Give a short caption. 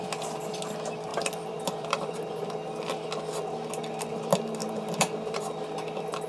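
Small clicks and taps of precision screwdrivers and fingertips working on the opened frame of a Samsung A3 phone, many in quick succession, over a steady hum.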